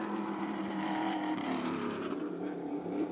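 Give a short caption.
Modified race car's V8 engine running at low speed.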